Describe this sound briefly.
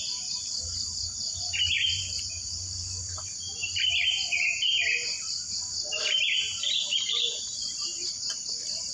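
Wild songbirds singing.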